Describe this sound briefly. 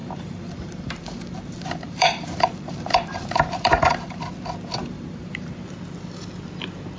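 Metal knife and fork clinking and scraping against a plate while cutting a tortilla, in two bunches of short, sharp, ringing clinks.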